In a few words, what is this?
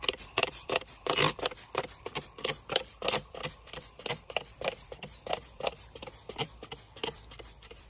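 spray bottle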